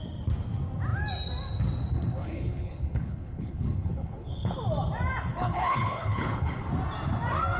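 Volleyball rally on an indoor hardwood court: the ball is struck with several sharp smacks, and sneakers squeak repeatedly on the floor, most busily in the second half, amid players' voices. Everything echoes in the large hall.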